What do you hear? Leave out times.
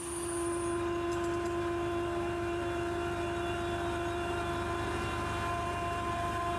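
Dando Terrier drilling rig and track-mounted air compressor running during air drilling: a steady mechanical din with a high hiss.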